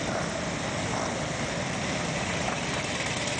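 Several big touring motorcycles riding slowly past one after another, their engines running with a steady low pulsing.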